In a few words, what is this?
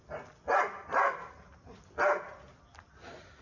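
dog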